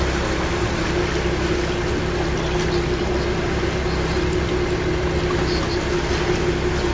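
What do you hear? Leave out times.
Engine of a small open canal boat running steadily under way, a constant hum over a low rumble.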